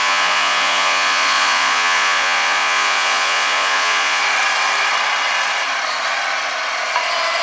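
John Deere crawler tractor running steadily under load as it pulls a seven-furrow fully mounted plough through the field, engine and tracks together as one even noise. A single sharp click comes near the end.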